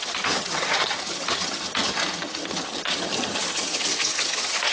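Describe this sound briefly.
Water jet from a garden hose spray nozzle hitting a tractor's cab, tyres and rear hitch and splashing onto the wet concrete, as detergent is rinsed off. It is a steady hissing spatter with many irregular sharp splats.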